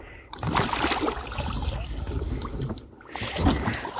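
Water splashing and sloshing against a small boat's hull as two large fish, a coalfish and a cod, are gaffed at the surface and hauled aboard. The splashing starts about half a second in.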